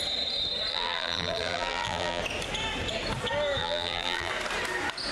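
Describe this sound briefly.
A basketball being dribbled on a hardwood gym floor amid indistinct chatter, echoing in a large gym. A high steady whine comes and goes several times.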